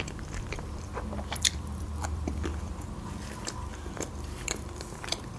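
Close-miked chewing of a mouthful of pizza: irregular crunchy clicks and wet smacks of the mouth, the loudest about one and a half seconds in.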